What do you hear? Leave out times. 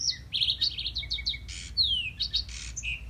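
Springtime songbirds singing.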